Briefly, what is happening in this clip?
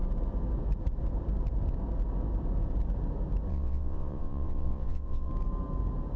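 Car interior driving noise heard from inside the cabin: a steady low rumble of tyres and engine on the road. Faint whining tones drift slowly up and down in pitch as the speed changes.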